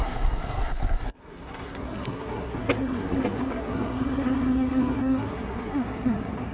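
Wind buffeting the microphone over breaking surf. About a second in it cuts off suddenly to a vehicle's cabin noise while driving: a steady road rumble with a low engine hum, and a couple of faint clicks.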